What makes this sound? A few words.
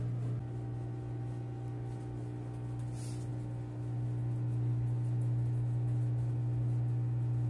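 washing machine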